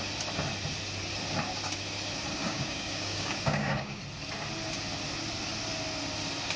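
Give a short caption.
Sany SY215C crawler excavator's diesel engine running steadily while it demolishes a brick and concrete wall. Scattered cracks and thuds come from rubble breaking and falling.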